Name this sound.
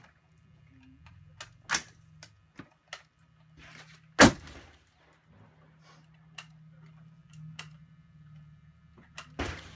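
gunshot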